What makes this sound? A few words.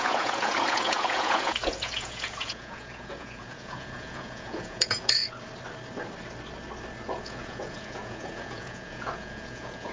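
deep fryer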